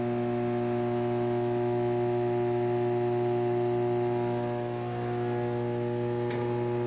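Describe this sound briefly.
Steady electrical hum of medium-voltage substation power equipment: a low drone with several steady higher tones above it that swell and fade slightly.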